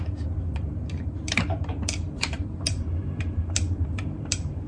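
Light, irregular wooden clicks and knocks as the pieces of an all-wood toy are handled and set onto its long wooden track.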